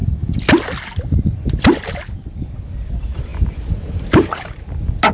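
A catfish clonk (kwok) struck on the water surface five times at uneven intervals. Each stroke is a sharp slap followed by a deep gulp that falls in pitch, the sound used to draw catfish up to the bait.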